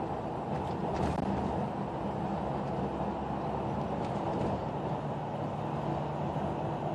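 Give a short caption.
Cabin noise inside a coach bus at highway speed: a steady engine and road drone.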